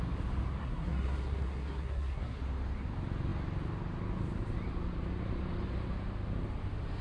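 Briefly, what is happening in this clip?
Road traffic in a city street.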